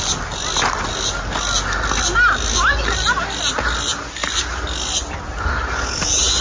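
Forest insects droning in high-pitched pulses, about three a second. About six and a half seconds in, a louder continuous buzz sets in, with a few short chirps and faint clicks along the way.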